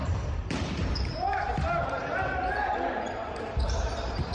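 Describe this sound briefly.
Volleyball players calling out and talking, with repeated ball thumps on a hardwood floor, all echoing in a large gymnasium.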